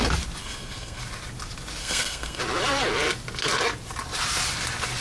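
Packaging of an LED pit light being opened and handled by hand: a short scrape right at the start, then more rustling and scraping, with a sharp click about three and a half seconds in.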